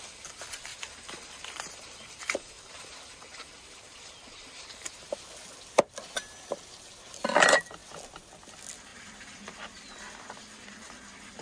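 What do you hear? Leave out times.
Garlic being cut and broken into cloves on a wooden cutting board with a large kitchen knife: scattered sharp knife taps and clicks.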